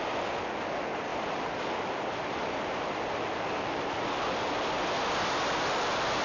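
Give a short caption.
Steady rush of wind over the microphone of a camera on a moving scooter, with the scooter's engine and tyre noise blended underneath.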